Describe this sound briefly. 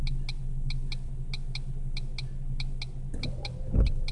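Inside a parked, idling car.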